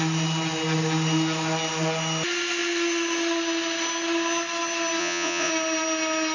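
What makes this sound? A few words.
orbital sander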